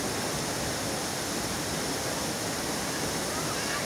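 Steady rushing of a waterfall, with water spilling over a concrete weir into a pool.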